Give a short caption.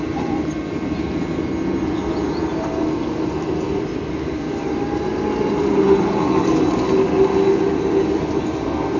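Motor of a child's ride-on go-kart running steadily as it circles the track, its pitch gliding up and down and growing louder as the kart comes nearer.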